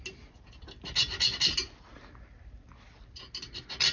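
Fine hand file rasping in short strokes across the end of a two-stroke piston ring, a quick run about a second in and more near the end, opening up a ring end gap that is still slightly tight.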